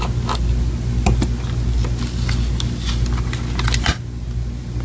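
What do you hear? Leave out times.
Small clicks and taps of a precision screwdriver and tiny screws against the plastic and metal of an Alienware 17 laptop's underside as screws are taken out.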